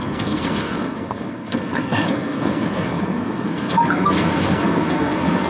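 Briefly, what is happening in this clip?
Hand tools working on a scooter's rear wheel assembly, with scattered metallic clinks and knocks.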